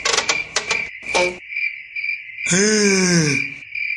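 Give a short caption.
Crickets chirping in a steady, fast-pulsing trill.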